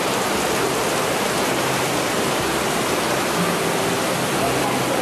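Waterfall water falling and rushing, a steady, even noise with no breaks.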